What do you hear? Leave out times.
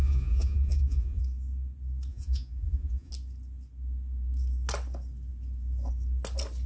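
Metal clicks and clinks of a fretsaw's steel frame and wing-nut blade clamp being handled and fitted together.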